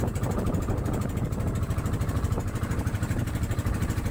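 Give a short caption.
Outrigger motorboat's engine running steadily while the boat is under way.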